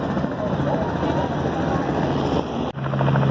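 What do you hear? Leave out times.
Fairground crowd chatter.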